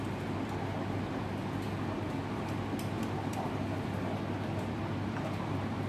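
Steady machine noise: a constant low hum under an even rushing sound, with a few faint clicks from handling.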